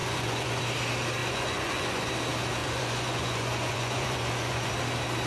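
A steady machine drone with a strong low hum, unchanging in level.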